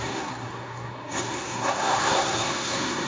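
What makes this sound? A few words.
wood lathe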